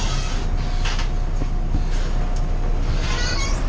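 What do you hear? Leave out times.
Bus engine idling, heard from the driver's cab, with scattered clicks and rattles from the cab fittings.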